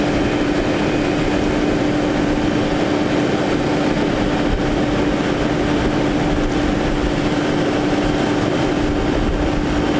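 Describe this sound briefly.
Crane truck's Cummins ISX diesel engine running steadily while the hydraulics of the Altec telescopic crane lower the boom. One steady humming tone sits over the engine noise.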